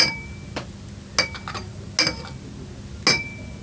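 Glass beaker clinking as the water in it is stirred: about five sharp clinks, each with a brief ring, the loudest three spread a second or so apart.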